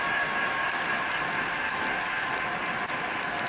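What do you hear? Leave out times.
Mountain bike rolling along a paved trail: a steady hum of its tyres with scattered light ticks.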